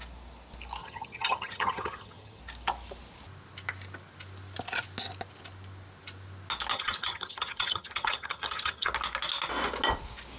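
Stirring stick clinking rapidly against a drinking glass as a protein shake is mixed, a fast run of sharp clicks over the last few seconds. Before that, scattered light clicks and handling noises.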